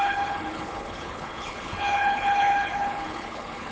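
Two faint, distant train horn blasts, each about a second long at one steady pitch, the second starting about two seconds in.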